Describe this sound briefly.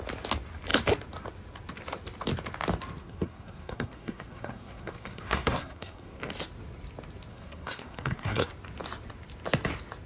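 Newborn American Bully puppy suckling at a milk bottle: faint, irregular wet smacking and clicking mouth sounds.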